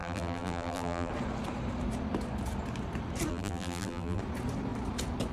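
Steady low rumble of nearby road traffic, with a faint steady hum under it and a few light taps scattered through.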